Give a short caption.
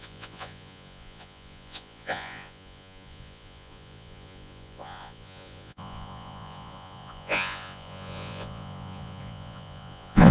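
Night insects, crickets, chirring steadily in high even tones, with a few short scrapes and taps of a spoon scooping chili sauce from a mortar and dabbing it onto snails on a bamboo grill.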